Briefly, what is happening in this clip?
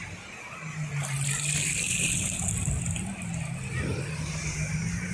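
Battery-operated walking toy cow running with a steady low hum, over the wash of shallow sea water.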